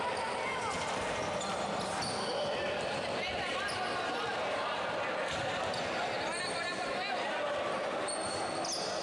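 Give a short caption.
Basketball game sounds in a large gym hall: a basketball bouncing on the wooden court, short high sneaker squeaks, and players and spectators calling and chattering over a steady hall din.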